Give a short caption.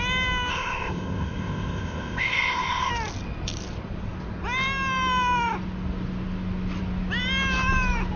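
Young domestic cat meowing repeatedly.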